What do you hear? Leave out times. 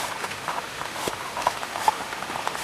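Cleaver chopping lemongrass on a wooden cutting board.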